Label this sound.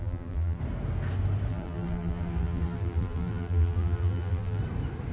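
background noise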